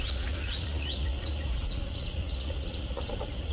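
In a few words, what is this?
animal chirps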